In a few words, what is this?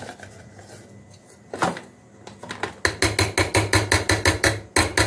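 clicking mechanism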